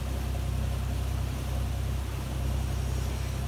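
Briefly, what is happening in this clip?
Motorboat engine running steadily under way, a deep, even drone, with the rush of water churned up in the wake.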